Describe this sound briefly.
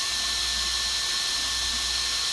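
Small cooling fan on a 60 A Hobbywing EZRun-type brushless ESC running steadily: an even whirring hiss with a faint steady tone.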